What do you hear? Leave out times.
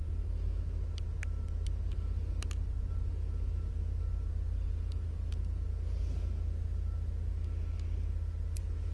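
Steady low rumble of wind buffeting the microphone.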